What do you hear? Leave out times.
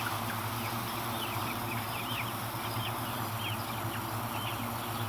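Garden hose with a spray nozzle running, water hissing and splashing as it rinses and fills a tub.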